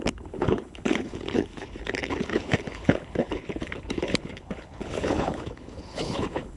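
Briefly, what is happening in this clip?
A clear plastic tackle box of fishing jigs being handled and pushed into a fabric backpack: irregular plastic clicks and knocks mixed with rustling of the bag.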